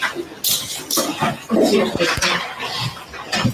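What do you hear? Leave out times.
Metal handcuffs and restraint chains clinking in irregular sharp clicks as they are put on and locked at the wrists, with low murmuring voices and shuffling around them.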